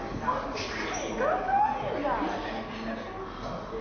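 Several voices chattering, with a few short, high, gliding wordless vocal sounds, the loudest about a second and a half to two seconds in.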